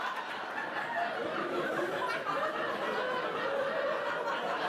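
Audience laughing at a joke: a loud, sustained wash of many people's laughter.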